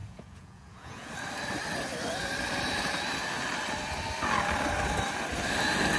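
Traxxas X-Maxx RC monster truck's brushless electric motor whining under throttle, getting louder from about half a second in. Its pitch dips and climbs again around the middle as the truck slides and spins its wheels on hard, dry dirt.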